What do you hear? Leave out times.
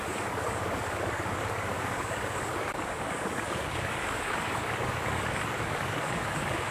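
Water rushing steadily along a concrete irrigation channel, with wind gusting on the microphone now and then.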